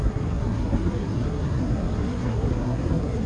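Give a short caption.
Steady low rumbling noise of wind and breaking ocean surf.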